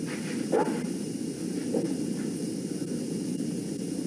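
A short animal call about a second in, with a fainter one near two seconds, over steady low background noise.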